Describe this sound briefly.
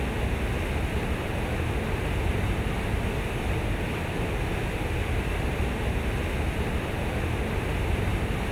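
Fountain water pouring over concrete blocks: a steady, unbroken rush of falling water.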